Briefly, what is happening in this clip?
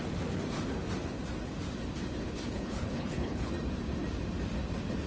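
CSX freight cars rolling past close by: a steady rumble of steel wheels on rail with repeated clicking and clacking.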